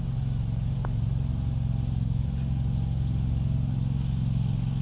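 Steady low engine drone in the background, with a faint click about a second in from the putter striking the golf ball.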